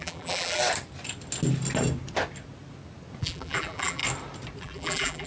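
A cordless drill runs for about half a second, backing out the screw of a metal band-style pole clamp. After that the loosened metal clamp band clinks and jingles in short bursts as it is handled.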